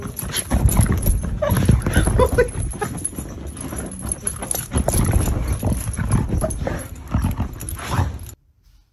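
Dogs scuffling in rough play: a rapid, irregular run of paw thumps and scrabbling with a few short whimpers, cutting off suddenly near the end.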